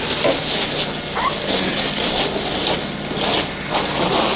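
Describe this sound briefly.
Footsteps crunching and rustling through dry leaves and gravel: an uneven run of crackling steps.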